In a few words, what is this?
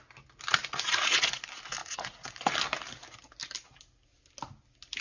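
foil bag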